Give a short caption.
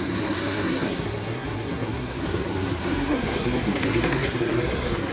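Steady rumble of busy road traffic, heavy vehicles such as buses running close by.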